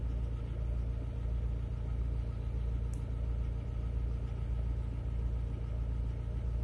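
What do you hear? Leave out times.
Heavy truck's diesel engine idling, a steady low rumble.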